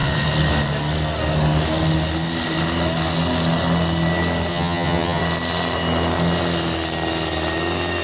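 Supersport-class pulling tractor's diesel engine running flat out under full load as it drags the weight sled, with a steady high whistle above the engine note. The pitch sags slightly near the end as the sled bogs it down.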